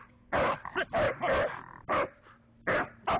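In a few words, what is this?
dog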